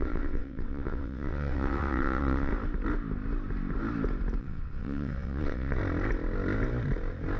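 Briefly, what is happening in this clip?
Off-road dirt bike engine being ridden hard, its pitch rising and falling constantly as the throttle is opened and closed. The bike clatters and scrapes over the rough trail.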